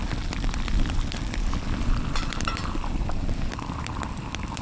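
Campfire crackling: irregular sharp pops and snaps, with one louder snap a little past halfway.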